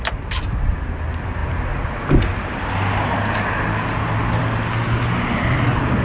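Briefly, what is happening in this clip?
Street traffic.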